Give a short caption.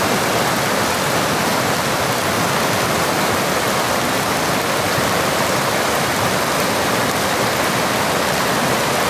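Fast mountain river rushing over rocks and small rapids: a steady, unbroken rush of water.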